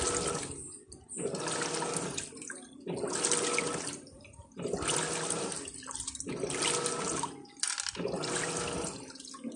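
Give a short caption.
Electrolux 15 kg top-loading washing machine agitating, in a steady rhythm of back-and-forth strokes, each a burst of motor hum and sloshing water. The basket is held locked, which agitates much better; left alone the basket spins loose during the wash, a fault that a new actuator did not cure.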